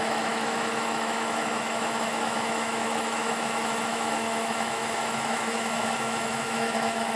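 Electric blender motor running steadily, blending cucumber and water into juice, with a constant motor whine throughout.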